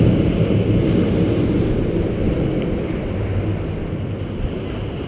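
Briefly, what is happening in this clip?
Distant jet roar from a Blue Angels F/A-18 Hornet climbing away, a low rumble that fades slowly, with wind on the microphone.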